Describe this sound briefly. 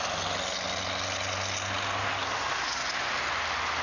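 Scania R500 16-litre V8 truck pulling a tank trailer, driving past close by under load.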